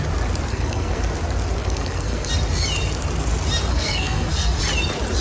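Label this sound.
bird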